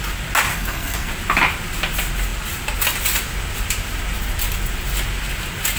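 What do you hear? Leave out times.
Scissors snipping and foam tube protectors and plastic wrap rustling and crinkling as packing is cut and pulled off a bicycle frame, with scattered sharp clicks and snaps.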